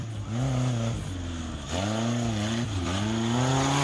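Tubular-frame off-road buggy's engine revving hard in repeated surges while driven over rough dirt. The pitch climbs and drops about three times, rising highest near the end.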